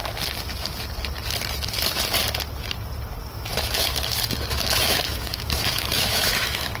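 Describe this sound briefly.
Thin paper wrapper rustling and crinkling in irregular bursts as a cream puff is peeled out of its paper sleeve by hand.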